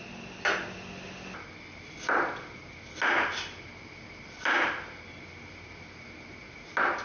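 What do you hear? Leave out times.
Chef's knife chopping through watermelon flesh onto a wooden cutting board: about six sharp knocks at uneven intervals.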